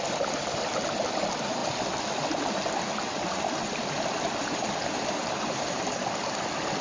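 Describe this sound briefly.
Rocky stream rushing over a small cascade.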